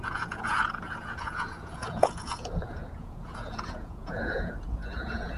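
Handling noise as a red lure's hooks are worked free from a snakehead's mouth on grass: irregular scraping and rustling of hands, fish, line and a dry twig, with one sharp click about two seconds in.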